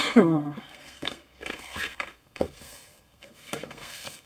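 Cardstock being handled and shifted on a craft mat: several short paper rustles and scrapes. The loudest thing is a brief voice-like sound with falling pitch right at the start.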